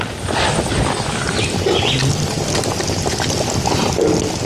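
Chicken pieces deep-frying in hot oil in an aluminium pot, the oil bubbling and crackling steadily, with a fork clicking against the pot as the pieces are turned. A couple of short calls sound in the background, around the middle and again near the end.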